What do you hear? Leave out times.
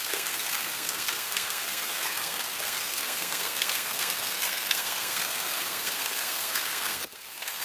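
Heavy rain pouring down during a severe thunderstorm: a dense, steady hiss of rain on roofs and pavement that grows gradually louder.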